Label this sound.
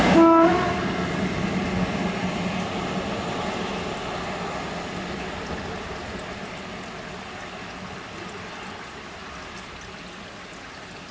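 train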